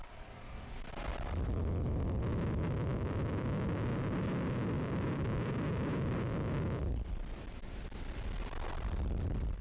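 Two cars accelerating flat out side by side, heard from inside a Tesla Model 3 with the window down: a loud rush of wind and road noise mixed with the exhaust of a modified Mercedes-AMG C63 S, whose twin-turbo V8 has downpipes and a tune. The rush builds about a second in and eases off about six and a half seconds in, as the cars lift off.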